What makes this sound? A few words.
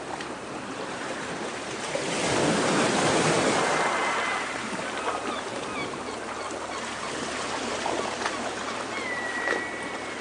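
sea waves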